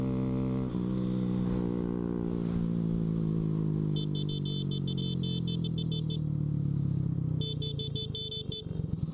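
2014 Honda Grom's 125 cc single-cylinder engine under way; the revs drop with a gear change about half a second in, then fall away slowly as the bike slows, ending in a slow, uneven chugging near the end. A high, fast-pulsing horn-like beeping sounds twice in the middle, about two seconds each time.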